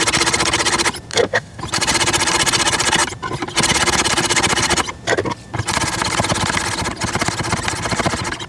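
Paired sharpening stones of a Wicked Edge guided sharpener stroking alternately down both sides of a clamped knife blade: an even, rapid rasping scrape in four runs with short pauses between them, as the stones are swapped for finer grits toward the finishing stone.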